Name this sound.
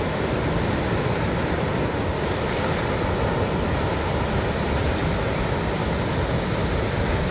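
ocean waves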